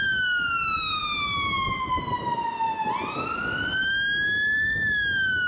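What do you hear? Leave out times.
Fire engine siren sounding a slow wail on an emergency turnout: each cycle rises quickly.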